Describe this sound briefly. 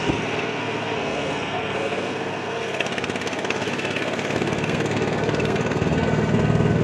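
Kubota ZT120 single-cylinder diesel engine of a two-wheel walking tractor running steadily while hitched to a rice-laden trailer stuck in mud.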